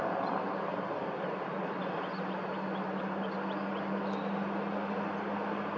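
Steady rumble of distant motor traffic, with a low, even engine hum that joins about one and a half seconds in.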